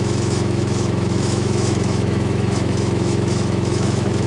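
Gravely 8163-B garden tractor's engine running steadily while the tractor is driven, with a fast, even firing pulse.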